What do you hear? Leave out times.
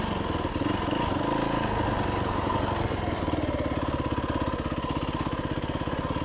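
Dirt bike engine running as the bike is ridden slowly over a rough trail, the revs rising and falling with the throttle, with occasional knocks from the bike over the ground.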